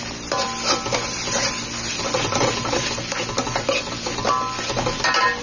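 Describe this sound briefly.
Spatula scraping and knocking against a black wok, over the steady sizzle of food frying.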